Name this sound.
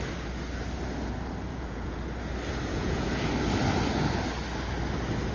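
ocean waves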